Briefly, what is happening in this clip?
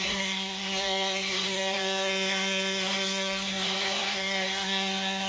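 Cordless oscillating multi-tool starting up.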